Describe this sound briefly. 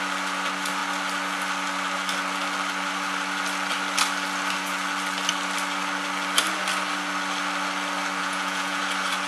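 Homemade sunflower-seed huller running: its small electric motor hums steadily while seeds and husks rattle and tick as they are flung through the drinks-can drum and wooden housing.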